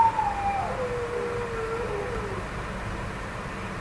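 A dog howling faintly in the background: one long falling wail in the first second, then a lower, wavering howl that sinks and fades out a little past halfway.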